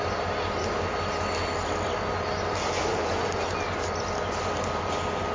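A passenger train hauled by a GT22 diesel locomotive pulling away: a steady rumble of the engine and coaches rolling on the rails, with a few held tones and a slight swell about two and a half seconds in.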